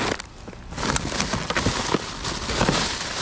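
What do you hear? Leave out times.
Plastic bags and packaging crinkling and rustling as trash is rummaged through in a dumpster, with scattered knocks.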